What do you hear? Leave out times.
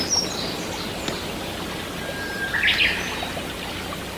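Wild birds singing.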